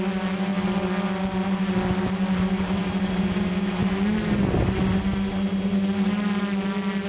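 RC quadcopter's motors and propellers buzzing steadily in flight at one even pitch. About halfway the pitch briefly bends up and down, with a short rush of air noise.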